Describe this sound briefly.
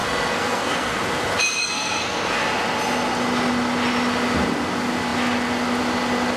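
Roofing-panel roll forming machine running, with steel sheet feeding through its rows of forming rollers: a continuous mechanical clatter and rattle with a few sharp knocks.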